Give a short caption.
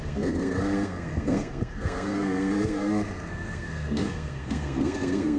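Yamaha YZ250X two-stroke dirt bike engine revving up and down continuously under hard riding.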